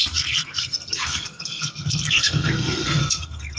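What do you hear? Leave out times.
Zebra finches in a nest pot giving a dense run of rapid, raspy calls without pause.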